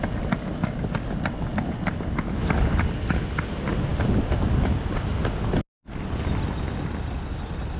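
Suitcase wheels rumbling over a paved sidewalk, clicking about four times a second over the joints. After a break, road traffic passes, and a cicada's high pulsing buzz starts near the end.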